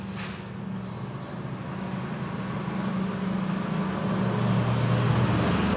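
A low, steady engine hum that grows louder.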